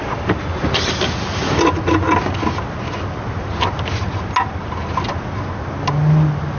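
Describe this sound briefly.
Small clicks, taps and rustles of a hand and a plastic funnel working at a power steering reservoir under the hood.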